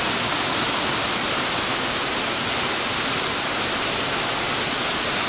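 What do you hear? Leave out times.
Steady, loud rushing of a mountain waterfall and its white-water stream, water pouring over rock without a break.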